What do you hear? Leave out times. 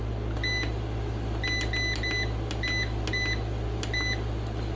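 MPP Solar LV2424 hybrid inverter's keypad beeping.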